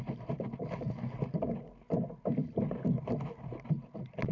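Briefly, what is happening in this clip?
Kayak being paddled through choppy water.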